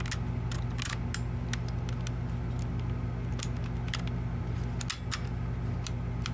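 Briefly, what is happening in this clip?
Irregular sharp clicks and taps of a small plastic cassette recorder's casing, mechanism and circuit board being handled during reassembly, over a steady low hum.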